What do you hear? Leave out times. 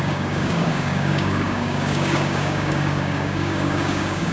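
Sailing catamaran's engine running steadily under way, a low even drone.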